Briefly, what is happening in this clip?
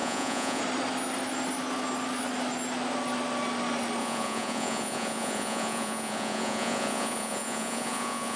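Volvo heavy truck's diesel engine running steadily at low speed, a held drone whose pitch sinks slightly and rises again, over a constant hiss.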